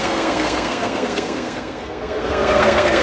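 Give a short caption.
A pack of NASCAR race trucks with V8 engines passing at racing speed.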